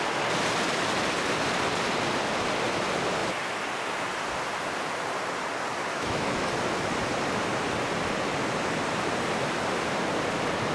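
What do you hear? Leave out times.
Recorded Pacific Ocean surf washing over rocky shore, a steady rush of water. The sound changes suddenly in loudness and tone several times as one wave recording cuts to another.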